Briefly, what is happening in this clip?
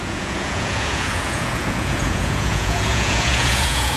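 City street traffic with trams passing.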